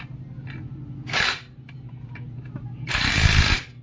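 Cordless impact wrench running in two bursts, a short one about a second in and a longer one near the end, driving on the rear axle nut of a Yamaha Aerox 155 scooter, a nut too stiff to run on by hand.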